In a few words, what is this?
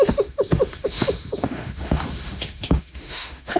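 dog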